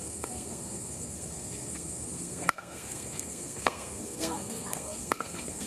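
Pickleball paddles hitting a plastic ball during a rally: sharp pops, one at the start and three more about a second apart in the second half. A steady high insect chirring runs underneath.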